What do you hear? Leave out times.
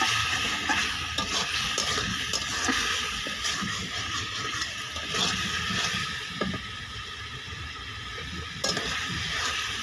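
Onion-and-spice masala with potato pieces sizzling in a metal kadai while it is fried down. A metal ladle stirs and scrapes the pan, with frequent clicks of metal on metal.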